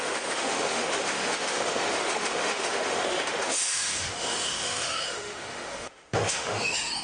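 Train running along the track with a steady clatter. About three and a half seconds in it gives way to a falling whoosh, then a brief hush and a sudden loud bang.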